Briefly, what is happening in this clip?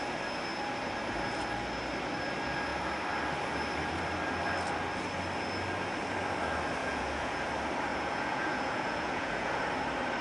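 Boeing 747-400 jet engines whining on final approach, with steady high tones.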